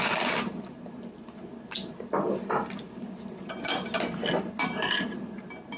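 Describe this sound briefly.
A spoon lightly clinks and taps against a child's divided plate.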